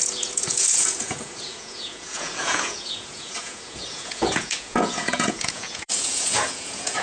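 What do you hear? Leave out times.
PET plastic bottle being cut into a strip on a homemade bottle cutter.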